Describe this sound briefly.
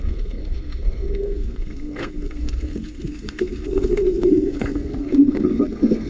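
Underwater sound picked up by a submerged camera: a muffled, wavering low drone and gurgling of moving water, with scattered sharp clicks.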